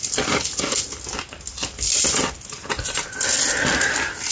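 Thin paper napkin rustling and tearing between the fingers: a run of short, irregular crackles, loudest about two and three and a half seconds in.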